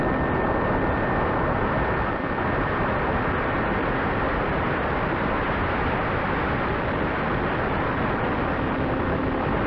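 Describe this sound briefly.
Electric motor and propeller of a ParkZone T-28 Trojan RC plane running at high throttle, heard from a camera mounted on the plane. A steady high motor whine sits over a loud, even rush of propeller wash and airflow.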